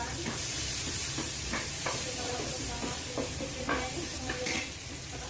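Chicken wings sizzling in hot oil in a frying pan, stirred with a wooden spatula that knocks and scrapes against the pan about a dozen times. There is a sharp clack at the very start.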